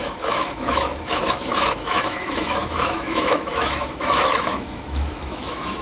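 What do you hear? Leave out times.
Perforated metal ladle stirring fish curry in a metal pot, rasping and scraping against the pot's sides and bottom in a run of strokes.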